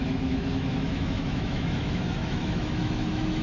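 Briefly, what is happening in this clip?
Helicopter turbine engine and rotor running, heard inside the cabin: a steady low rumble with a whine that rises slowly in pitch as the engine spools up for take-off.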